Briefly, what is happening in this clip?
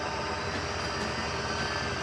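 Powermatic 1200 drill press running with no load, its 230 V three-phase motor and spindle drive giving a steady hum with a few faint high whining tones.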